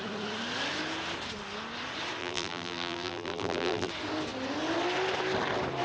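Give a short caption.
Drift cars' engines revving hard over and over.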